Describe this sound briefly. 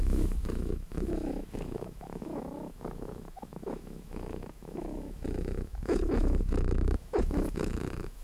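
Domestic cat purring, the purr swelling and fading in loudness.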